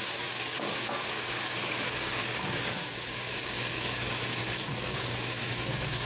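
Water sizzling and steaming in a hot metal pot of sautéed onions and celery as the pan is deglazed: a steady loud hiss. A silicone spatula stirs and scrapes through the vegetables.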